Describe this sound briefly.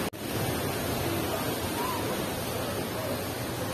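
Steady rushing of a waterfall's falling water, with a thin, steady high hiss on top.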